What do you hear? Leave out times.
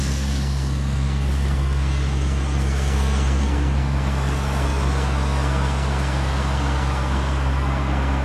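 A vehicle running with a steady low hum.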